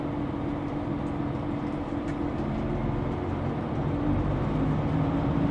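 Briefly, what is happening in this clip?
JR Shikoku 2000 series diesel railcar standing at the platform with its diesel engines running steadily.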